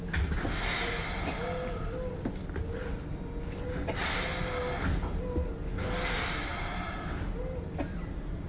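Keikyu 1500-series train standing at the platform with its equipment humming, while compressed air hisses in three long bursts from its air brake system before it pulls away.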